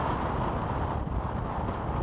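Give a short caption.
Strong wind blowing across the microphone, a loud, steady rush with a deep rumble and no let-up.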